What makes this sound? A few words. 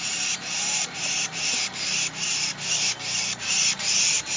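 insect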